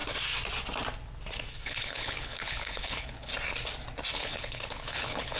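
Paper banknotes and a kraft-paper envelope rustling and crinkling by hand as the bills are pulled out and leafed through: a continuous run of short, crisp rustles.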